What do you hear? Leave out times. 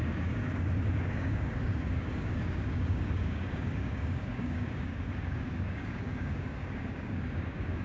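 Double-stack intermodal container cars of a freight train rolling past at speed, a loud, steady noise of wheels on rail.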